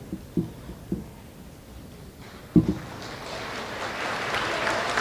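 Footsteps thudding on a hollow wooden stage, with a louder thump almost three seconds in. After that, audience noise from the crowd rises and keeps building.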